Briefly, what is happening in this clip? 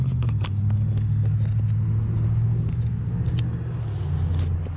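Mobility scooter's electric drive motor running with a low hum that steps up and down in pitch, over scattered scrapes and knocks.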